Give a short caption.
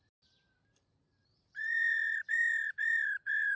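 Black-throated laughingthrush calling.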